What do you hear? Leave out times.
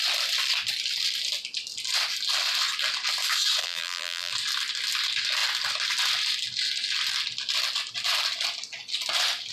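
Small clear plastic bag crinkling as hands work it open to get a bracelet out.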